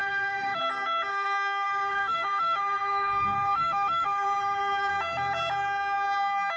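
Ambulance siren sounding: a loud held tone that shifts pitch every second or so.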